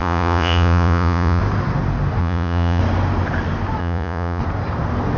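Busy street-market ambience: a motor vehicle's engine running close by, loudest about a second in, over the chatter of people's voices.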